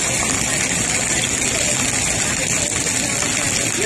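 Splash pad water jets spraying onto wet concrete, a steady gushing hiss.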